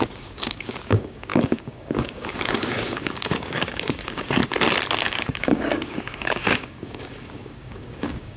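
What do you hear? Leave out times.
A shiny plastic toy wrapper crinkling and crackling as it is squeezed and handled to get a small figure out.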